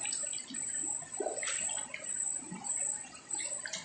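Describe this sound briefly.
Feet splashing and sloshing through a shallow, rocky stream in irregular steps.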